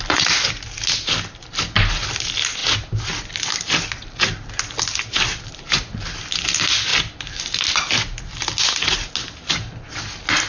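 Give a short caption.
Thick glittery blue slime, mixed with clay and makeup, being stretched, folded and pressed by hand: irregular crinkly clicks and crackles, coming in clusters.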